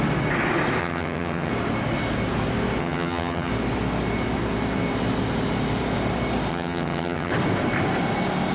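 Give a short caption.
Large diesel forklift's engine and other heavy plant machinery running steadily, a continuous mechanical drone.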